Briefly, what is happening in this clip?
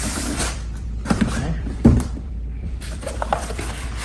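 Unpacking a boxed monitor: cardboard and polystyrene foam packing scraping and rustling as the monitor is slid out of its box, with three sharp knocks.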